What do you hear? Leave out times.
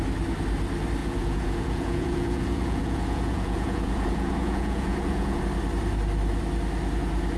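Hotpoint NSWR843C 8 kg front-loading washing machine on its spin, the drum turning at speed with the laundry pinned to its wall: a steady motor hum over a low drum rumble.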